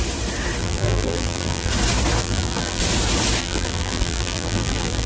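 Onions and peppers frying in a nonstick pan, a steady sizzle over a low hum, as a silicone spatula stirs them, with a short knock about half a second in.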